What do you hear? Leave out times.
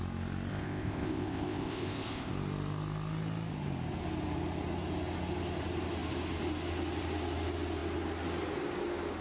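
Fuso self-loader truck's diesel engine labouring uphill under the weight of an excavator, its note rising and falling in pitch as it revs.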